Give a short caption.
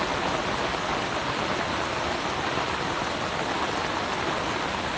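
Heavy rain pouring onto deep floodwater, a loud, steady hiss of drops splashing on the water's surface.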